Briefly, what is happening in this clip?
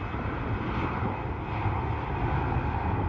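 Airbus A320 twin jet engines at high thrust on the takeoff roll: a loud, steady roar with a deep rumble.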